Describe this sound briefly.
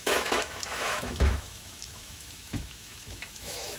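Breaded shrimp deep-frying in hot oil: a steady sizzle peppered with small crackles and pops.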